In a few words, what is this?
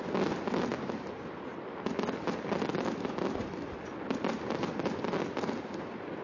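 fireworks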